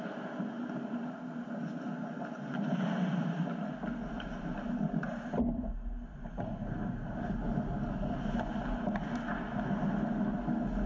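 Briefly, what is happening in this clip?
Ice hockey play close to the goal: skates scraping on the ice and sticks and puck clicking, over a steady loud rumble on the camera's microphone.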